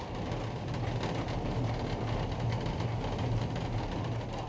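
Steam tank locomotive 'Niedersachsen' running along the line, heard from inside its cab: a loud, steady rumble and rattle of the wheels and running gear.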